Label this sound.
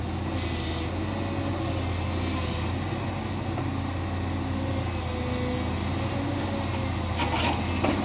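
excavator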